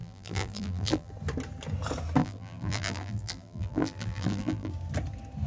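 Small plastic doll and doll-house furniture being handled: a scatter of light clicks and knocks as the pieces are picked up, moved and set down, over a low steady hum.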